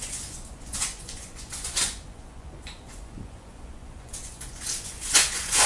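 Foil trading-card pack wrappers crinkling as they are handled: a few short rustles, then a louder spell of crinkling near the end.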